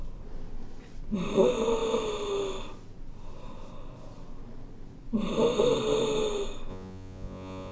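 A woman lying passed out on the floor snores twice, each snore about a second and a half long with a slightly falling pitch, the two about four seconds apart.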